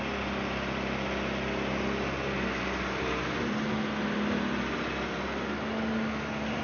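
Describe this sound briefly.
Wheeled excavator's diesel engine running steadily under hydraulic load while the machine digs and dumps soil.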